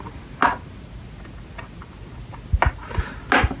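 A few light clicks and taps of small reloading components being handled and pressed together on a bench as shot cards go into a .357 Magnum case: a sharp tick about half a second in, a couple of faint ones later, and a louder click near the end.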